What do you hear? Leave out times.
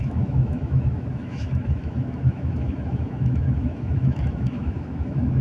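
Road noise inside a moving car's cabin: a steady low rumble of tyres and engine that swells and eases a little, with a couple of faint clicks.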